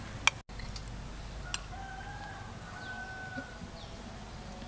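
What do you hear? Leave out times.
Eating sounds: a metal spoon clicking against a ceramic bowl, with slurps and mouth sounds as spoonfuls are taken.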